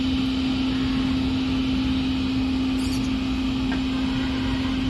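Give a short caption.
Steady hum of running machinery: a constant low tone over an even rushing noise, unchanging throughout.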